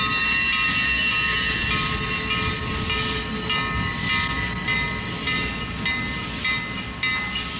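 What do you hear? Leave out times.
Train cars, including steam locomotive 5700's tender and a baggage car, rolling slowly past. The steam engine is being pushed by another locomotive and is not under its own power. There is a steady low rumble with high-pitched squealing tones and irregular clicks from the wheels on the rails.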